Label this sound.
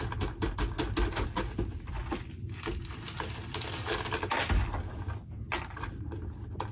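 clay pebbles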